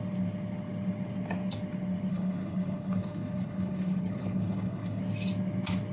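A few scattered computer keyboard key clicks, spaced a second or more apart, over a steady low electrical hum, as a terminal command is edited.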